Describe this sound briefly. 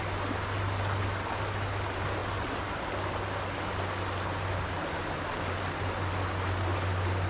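Shallow rocky creek flowing, a steady rushing of water over stones. A low hum runs underneath and drops out briefly now and then.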